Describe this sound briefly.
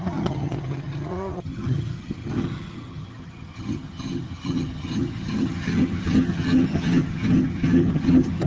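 Rally car engine revving hard on a gravel stage, its pitch climbing and dropping again and again with the gear changes as the car passes.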